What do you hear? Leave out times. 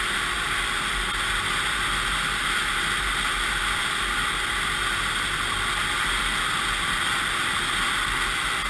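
2002 Yamaha SX Viper 700 snowmobile's two-stroke triple engine running at a steady pace while the sled is ridden along a snow trail. The sound is loud and even throughout, with no revving up or down.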